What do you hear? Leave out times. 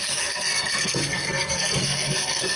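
Wire whisk scraping and swishing against the bottom of a stainless steel pan in uneven strokes, whisking lemon juice and cornstarch slurry into a simmering sauce.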